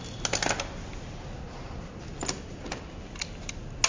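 Scattered light metallic clicks and clinks of small breaker-mechanism parts and hand tools being handled on a steel workbench, with a louder metal clatter near the end.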